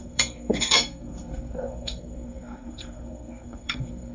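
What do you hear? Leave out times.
Spoons and forks clinking and scraping on plates as people eat, in scattered sharp clicks.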